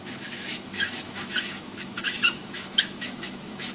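Marker squeaking on a whiteboard as words are written, in faint, short, irregular squeaks a few times a second.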